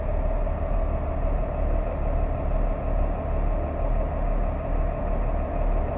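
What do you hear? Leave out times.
Flatbed tow truck driving at highway speed, heard from the motorcycle strapped on its bed: a steady rumble of engine, tyres and wind.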